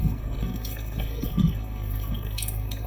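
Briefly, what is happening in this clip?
JCB 3DX backhoe loader's diesel engine running steadily as the backhoe digs soil and dumps it into a tractor trolley.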